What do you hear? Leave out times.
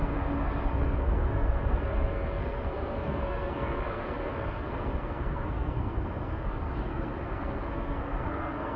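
Jet airliner engines running: a steady rumble with a few faint, held whining tones.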